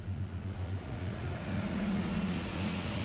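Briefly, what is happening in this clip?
Grand Central Class 180 Adelante diesel multiple unit pulling away from the platform under power, its diesel engines giving a steady low drone with a high steady whine above it. The sound grows louder as the coaches pass close by.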